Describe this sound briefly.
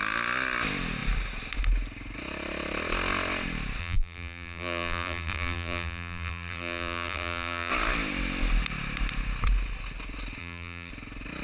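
Enduro motorcycle engine revving up and down as the bike is ridden over rough ground, with sharp knocks and clatter.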